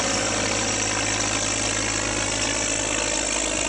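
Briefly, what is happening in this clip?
Boat engines running steadily close by: the deep, even drone of a steel cargo barge's diesel engine.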